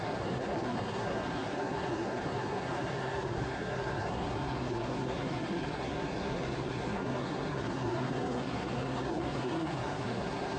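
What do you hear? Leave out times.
John Deere 4066R compact tractor's diesel engine running steadily while the tractor drives and works its loader grapple, with a steady higher whine over the engine note.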